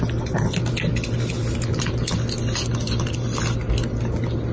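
Small dog chewing pieces of green bell pepper: faint, irregular crunching clicks.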